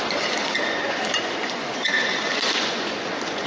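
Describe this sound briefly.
Badminton rally.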